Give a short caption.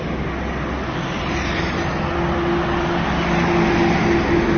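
Highway traffic of heavy diesel trucks and motorcycles passing close by: a continuous engine rumble and tyre noise that swells and fades as each vehicle goes past.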